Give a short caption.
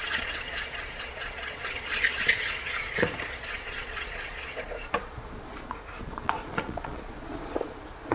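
An egg being beaten in a mixing bowl: a utensil clattering quickly and steadily against the bowl's sides.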